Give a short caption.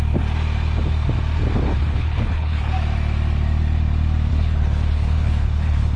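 Kawasaki Ninja H2's supercharged inline-four engine idling steadily.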